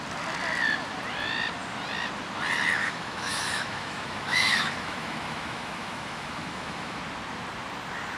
Parc Louise-Marie, Namur, Belgique - Windy day park ambience near the pond
Ducks, seagulls, sirens.
Tech Note : Sony PCM-D100 internal microphones, wide position.